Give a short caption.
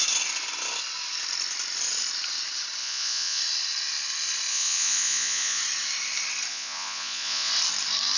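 Off-road motorcycle engines revving as enduro dirt bikes ride past one after another, a high, raspy buzz.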